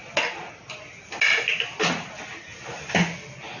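A few short, sharp clicks and knocks of kitchen utensils being handled, about four in all, the loudest about one and a half seconds in.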